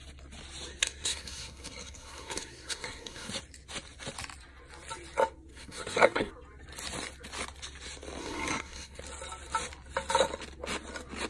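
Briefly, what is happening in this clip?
Fingers picking through a plastic cup of powdered starch and crunching chunks of it.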